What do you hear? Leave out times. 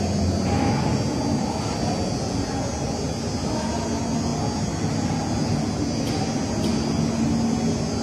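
Steady background hum and noise of a large indoor exhibition hall.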